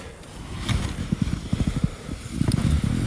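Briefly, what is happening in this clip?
Snow pusher scoop shoved through deep snow, scraping and crunching in uneven pulses.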